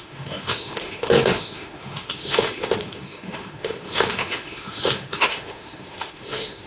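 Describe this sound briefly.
Snap-off utility knife blade carving a hard ball of re-molded, pressed soap crumbs: a series of short, crunchy scrapes.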